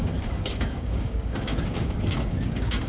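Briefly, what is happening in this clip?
Wheat mill machinery running: a steady low hum with irregular clicking and rattling, which breaks off abruptly.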